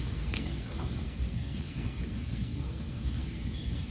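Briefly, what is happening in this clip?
Outdoor ambience.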